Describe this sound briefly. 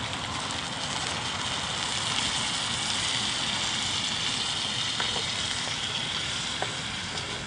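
Ground beef, potatoes and tomatoes sizzling in a frying pan over campfire coals.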